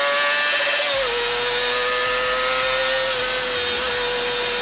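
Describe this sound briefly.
Honda CBR250 four-cylinder engine revving very high on a chassis dyno.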